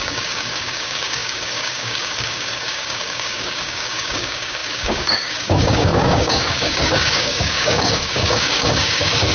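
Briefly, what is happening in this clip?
Diced chicken thigh sizzling in oil in a hot steel wok.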